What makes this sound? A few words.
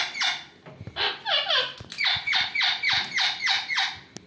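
parakeet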